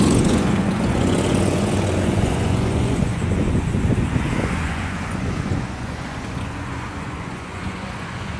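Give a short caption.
Motorcycle engines running steadily.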